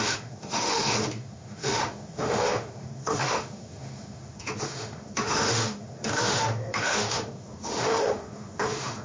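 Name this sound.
spatula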